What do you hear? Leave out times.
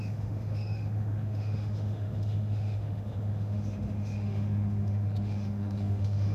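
Many birds calling and chirping in quick, overlapping short notes.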